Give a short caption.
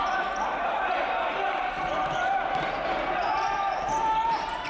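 Live basketball play on a hardwood court in a large arena: the ball bouncing as it is dribbled, mixed with players and benches shouting and calling out throughout.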